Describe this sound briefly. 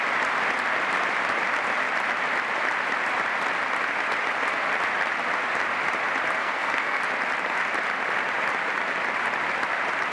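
Sustained applause from a large audience giving a standing ovation. It breaks out suddenly and holds at a steady, loud level.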